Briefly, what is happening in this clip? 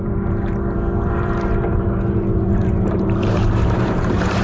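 Propeller engine of a small home-built light sport seaplane flying low over the water: a steady drone whose pitch bends up and down a little as it moves.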